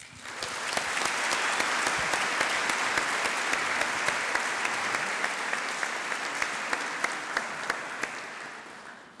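Audience applauding, swelling within the first second, holding steady, then dying away over the last second or so.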